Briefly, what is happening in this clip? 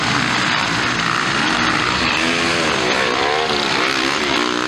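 Motocross bike engines racing on track, revving up and down, with the pitch rising and falling repeatedly as riders work the throttle through corners and past the camera.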